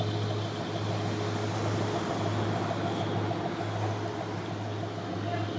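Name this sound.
engine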